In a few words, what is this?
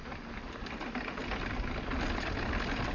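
wind noise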